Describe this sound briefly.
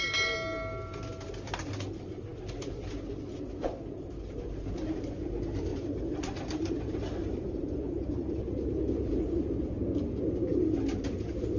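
Many Menadaag pigeons cooing together in their loft, the coos overlapping into a continuous low sound.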